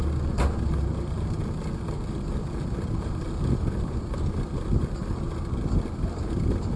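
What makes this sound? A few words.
bicycle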